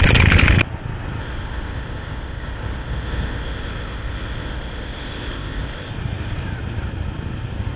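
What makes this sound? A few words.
skateboard wheels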